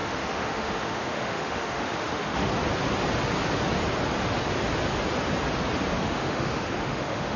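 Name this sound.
waterfall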